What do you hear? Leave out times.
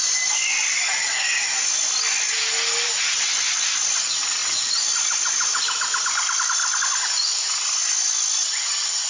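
Forest ambience: a steady high-pitched insect drone.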